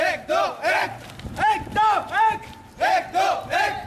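Men's voices shouting a rhythmic running chant together: short, loud syllables in groups of three or four, with brief gaps between the groups.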